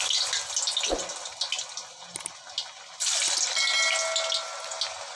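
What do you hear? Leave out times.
Hot oil in a steel kadai sizzling loudly as vegetable Manchurian balls are dropped in by hand to deep-fry.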